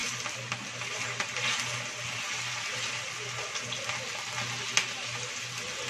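Chicken pieces sizzling in hot oil in a nonstick frying pan, a steady hiss, with a few sharp clicks of a spatula against the pan as the pieces are turned.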